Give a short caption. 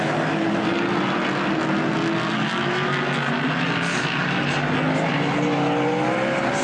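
A field of winged sprint cars racing, their V8 engines running hard at full throttle.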